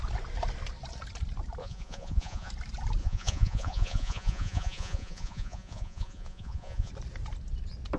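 Water splashing and sloshing as a fish thrashes inside a bamboo polo trap held down in shallow flood water, with short irregular splashes over a low rumble.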